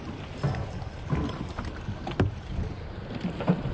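Wind buffeting the microphone over choppy sea, with water slapping against a small boat's hull and a few irregular knocks.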